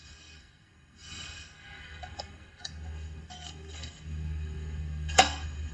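Small metallic clinks and clicks as a motorcycle's clutch cover is pressed back onto the engine case and its bolts are started, with one sharp metal knock near the end, over a low rumble of handling noise that grows louder.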